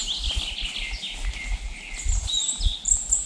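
Birds singing in woodland: many short, high chirps and quick gliding notes overlapping, with a few low soft thumps underneath.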